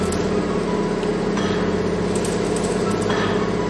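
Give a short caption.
A steady, loud machine hum, with a few short scrapes and clicks of a hand spreader working body filler onto the tanker's metal body.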